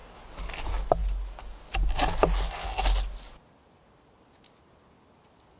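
A hatchet chopping through a pizza onto a wooden board: a run of chopping strikes over a low rumble, two of them with a short ringing from the blade. About three seconds in it cuts off abruptly to a faint, quiet woodland background.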